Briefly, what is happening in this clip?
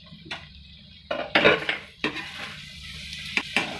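A steel spatula stirs guar beans and potatoes in a kadhai, clinking and scraping on the pan.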